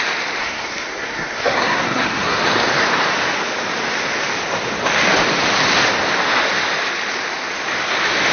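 Small waves breaking and washing up the sand around the feet at the water's edge. The surf swells and eases every three or four seconds.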